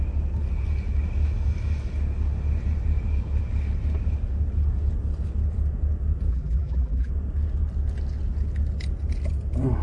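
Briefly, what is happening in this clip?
A steady low rumble.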